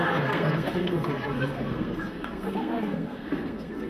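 Chatter of several voices talking at once in a large hall, loudest at first and growing quieter over the seconds.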